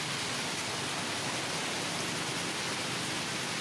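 A steady, even hiss of outdoor background noise with no distinct events in it.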